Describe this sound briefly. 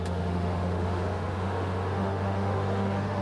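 Scania R 500 V8 diesel engine with open exhaust stacks, pulling away through the gears, heard from inside the cab. The engine note climbs slowly.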